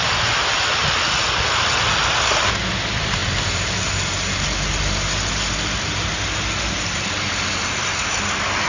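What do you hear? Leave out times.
Battery-powered motor of a homemade lawn mower spinning its cutting blade through grass: a steady whir that shifts in level now and then.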